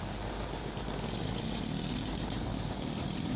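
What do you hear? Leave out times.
Heavy rain falling steadily on a wet road.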